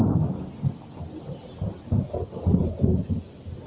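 Thunder rumbling just after a lightning flash: loudest right at the start, then rolling on in several low swells that ease off near the end.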